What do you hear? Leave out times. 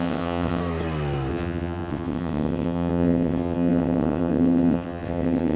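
Yamaha WR250F dirt bike's 250 cc four-stroke single-cylinder engine running under way.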